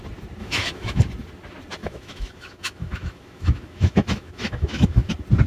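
White oak boards and small clamps being handled on a wooden workbench during a glue-up: one sharp knock about a second in, then a run of low thumps and clicks as the boards are pressed together and the clamps are set.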